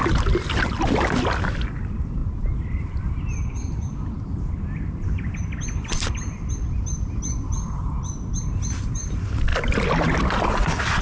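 Kayak paddle strokes splashing in the water in two short bouts, one at the start and one about nine and a half seconds in. Between them a small bird sings a short, high chirp over and over.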